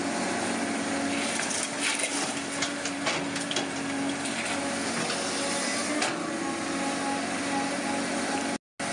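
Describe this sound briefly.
Caterpillar 320D excavator's six-cylinder diesel engine running steadily under load, overlaid several times by clattering and crunching of soil and stones as the bucket digs and dumps into a dump truck's bed.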